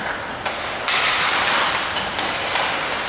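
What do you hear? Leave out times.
Ice hockey rink noise during play.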